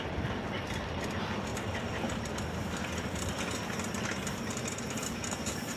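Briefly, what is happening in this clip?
Steady rushing noise of a bicycle being ridden along a paved road, tyres rolling and air moving past the handlebar-held phone.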